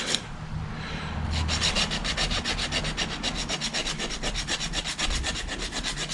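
Quick, even back-and-forth scraping strokes of an abrasive rubbing the metal contacts of an LED bicycle tail light clean, stopping briefly just after the start and then resuming.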